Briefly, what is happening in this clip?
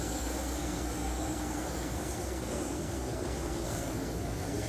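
A field of dirt late model race cars running at speed around a clay oval, their V8 engines making a steady, loud drone.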